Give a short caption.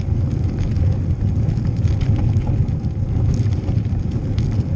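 Steady low rumble of wind buffeting a bike-mounted action camera's microphone, mixed with bicycle tyres rolling over paving stones, with scattered small clicks and rattles throughout.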